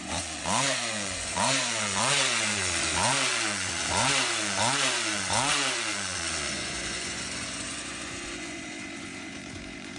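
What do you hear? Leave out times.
50cc two-stroke engine of a Go-Ped scooter running just after a pull start.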